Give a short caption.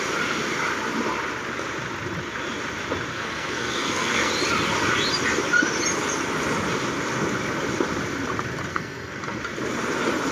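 Fiat 640 tractor's diesel engine running under load while bricks slide and clatter out of its raised tipping trolley, with scattered clinks and knocks.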